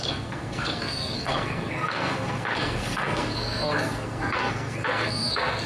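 Pigeons pecking grain from a feed plate and bowls: a run of about eight sharp taps, roughly two a second, starting about a second in.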